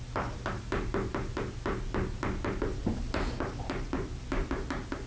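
Chalk writing on a chalkboard: a quick, busy run of short taps and scratches, about four strokes a second, as an equation is written out.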